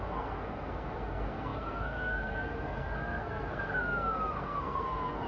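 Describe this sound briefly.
Emergency vehicle siren sounding a slow wail: each cycle rises quickly, holds at the top.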